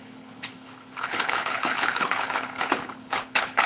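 Brass cartridge cases rattling and clinking in a round sifter as it is shaken to separate them from ground corn cob tumbling media. After about a second of near quiet, a dense rattle starts, breaking up near the end into quick sharp clinks, about five a second.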